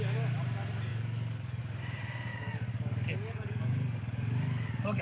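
A low, steady engine-like hum throughout, with people's voices talking over it.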